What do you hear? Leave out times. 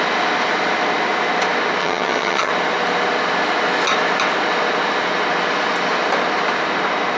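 Wrench clinking now and then on a fitting of a steel diesel tank, eight or so short sharp clicks spread through, over a steady mechanical hum.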